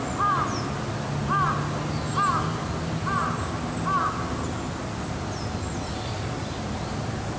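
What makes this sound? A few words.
crow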